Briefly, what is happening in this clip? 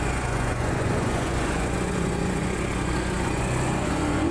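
Motorcycle riding at road speed, its engine running under a heavy roar of wind across the microphone.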